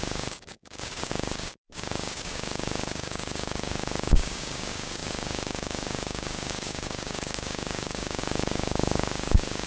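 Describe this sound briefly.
Steady hiss and static of a silent film transfer with no soundtrack, broken by five sharp pops spread through it.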